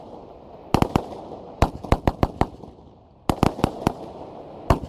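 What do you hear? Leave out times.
WECO Prime Time 41-shot firework battery firing.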